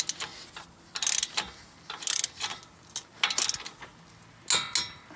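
Ratcheting torque wrench with a 19 mm socket tightening a suspension nut in several short runs of rapid ticks, then three sharp clicks near the end as the wrench reaches its set 61 foot-pounds.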